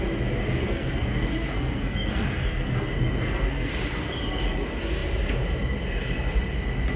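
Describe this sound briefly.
Metro train rumbling in the station: a steady low rumble with a thin, steady high whine over it.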